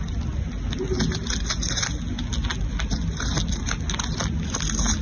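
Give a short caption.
Red squirrel nibbling and tearing a rose petal held in its forepaws.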